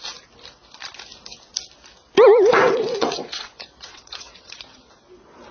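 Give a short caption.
Wooden caterpillar toy train cars being pulled apart and handled: hook-and-loop fasteners ripping open, with light clacks of wood.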